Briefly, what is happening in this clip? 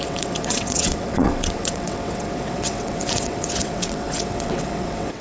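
Cooked brown rice mixed with pesto being scooped with a silicone spatula and dropped onto a ceramic plate: soft sticky squishes and light scrapes.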